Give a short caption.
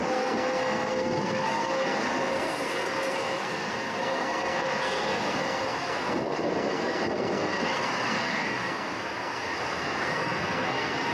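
Twin jet engines of an Airbus A320-family airliner running as it rolls along the runway.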